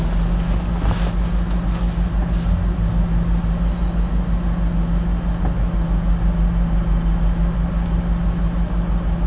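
Car engine idling, heard from inside the cabin: a steady low hum with a fast, even pulse.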